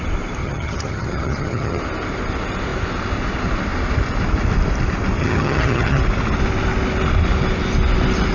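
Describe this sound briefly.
Wind buffeting the microphone over rippled open water, an uneven low rumble.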